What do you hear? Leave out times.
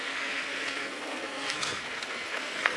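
Mountain bike descending a dry dirt singletrack: steady rolling hiss of the tyres on packed dirt, with scattered sharp ticks of small stones and the bike rattling over bumps.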